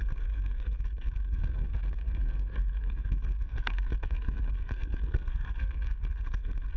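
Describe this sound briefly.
Riding noise from a 29er mountain bike descending a rocky, leaf-covered trail, picked up through a GoPro Hero 3 fixed directly to the bike. The suspension movement carried through the rigid mount gives a constant heavy rumble, with frequent clicks and knocks as the tyres hit rocks, and a steady higher hum underneath.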